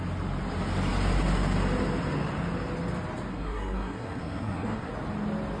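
Low rumble of road traffic around a streetcar stop, swelling to a peak about one and a half seconds in and easing off again, with a faint steady hum underneath.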